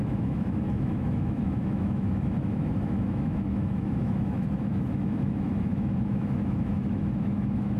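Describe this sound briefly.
Airbus A320-214 cabin noise.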